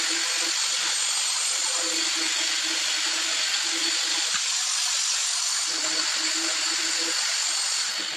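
Angle grinder fitted with a 22 mm diamond core bit, running at full speed as it wet-cuts a hole in granite: a steady high whine and hiss, with a lower grinding note that swells and fades as the bit is pressed into the stone. Near the end the grinder is switched off and quickly winds down.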